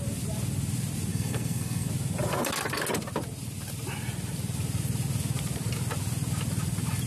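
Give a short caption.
Steady low machine hum, like a motor running.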